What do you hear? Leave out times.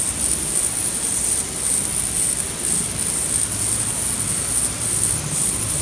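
A continuous high-pitched insect trill, like a cricket chorus.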